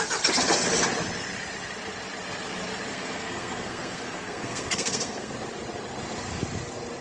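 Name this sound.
engine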